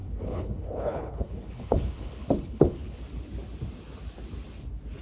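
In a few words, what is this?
back crack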